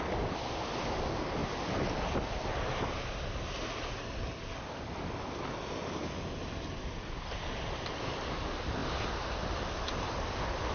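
Surf breaking and washing up over the sand at the water's edge, with wind buffeting the microphone.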